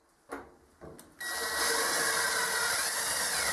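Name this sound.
cordless drill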